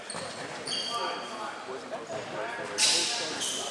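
Basketball sneakers squeaking in short chirps on a hardwood gym floor, several times, against the chatter of players in a large hall; a brief hissing burst comes near the end.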